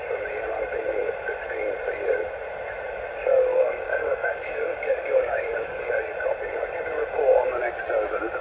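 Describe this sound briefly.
A man's voice received over 2 m SSB from the Yaesu FT-817's speaker: thin, narrow-band, hissy speech that is hard to make out.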